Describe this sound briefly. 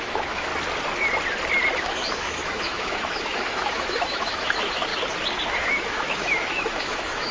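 Steady rush of running water, like a stream.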